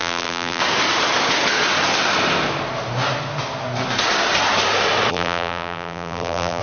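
Modified car's exhaust under hard acceleration, loud and rough, with a run of sharp pops, dying away about two thirds of the way through.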